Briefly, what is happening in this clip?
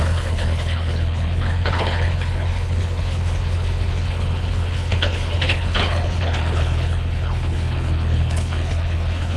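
Backhoe's engine running steadily at idle, a low even drone, with scattered clicks and clanks over it.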